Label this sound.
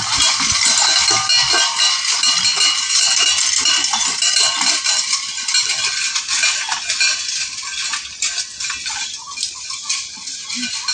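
hay rake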